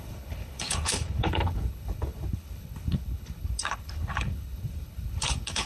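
Bolt of a Savage bolt-action .243 Winchester rifle being worked after a shot. A cluster of metallic clicks comes about a second in as the bolt is lifted and drawn back, then scattered single clicks, and two sharp clicks near the end as the bolt is run forward and closed.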